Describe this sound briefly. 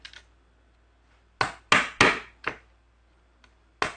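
Wooden carving mallet driving a chisel into a board.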